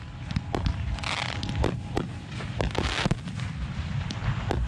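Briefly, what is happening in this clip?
Professional 1.3G fireworks being fired from mortar racks, heard close to the racks: a rapid, irregular string of sharp shell reports over a low rumble, with stretches of hiss between them.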